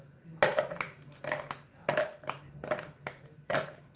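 Bars of aerated white chocolate (Roshen White Bubble) snapped into pieces by hand over a plastic jug: about a dozen sharp, irregular cracks.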